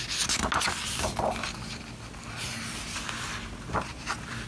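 Paper page of a picture book being turned by hand: a sharp rustle about a second in, lighter rustling and rubbing of the paper after it, and a short tick near the end.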